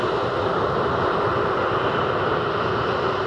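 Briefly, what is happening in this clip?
Rough sea surf breaking on a sandy shore.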